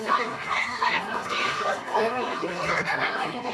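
Several people talking and calling out at once, with children's voices among them.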